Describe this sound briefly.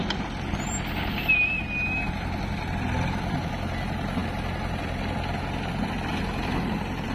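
Diesel engines of a JCB 3DX backhoe loader and farm tractors running steadily as the backhoe works its hydraulic arm.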